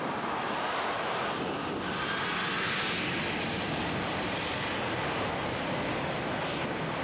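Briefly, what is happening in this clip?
Boeing 737 jet engines spooling up to takeoff power.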